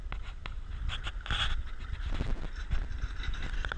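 An SUV towing an empty boat trailer away across wet sand, the trailer giving sharp clanks and rattles with a quick run of them near the end, over a steady low rumble.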